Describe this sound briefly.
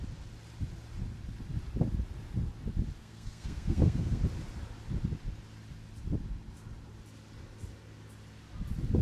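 Wind buffeting the camera's microphone in irregular low rumbling gusts.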